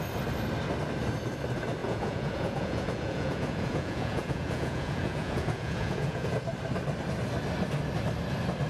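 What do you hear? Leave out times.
A train rolling past close by.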